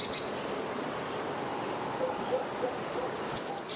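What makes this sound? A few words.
bird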